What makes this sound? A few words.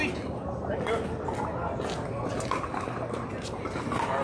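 voices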